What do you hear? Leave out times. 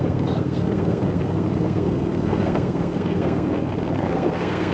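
Motorcycle engine running steadily under way, with wind rushing over the helmet-mounted microphone.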